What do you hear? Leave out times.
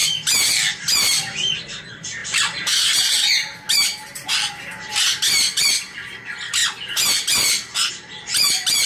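A flock of sun conures screeching: many short, harsh, shrill calls in quick succession, often overlapping.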